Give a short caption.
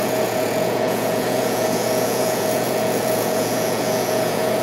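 Cloudray 50-watt fiber laser running as its beam ablates the epoxy casing off a computer chip.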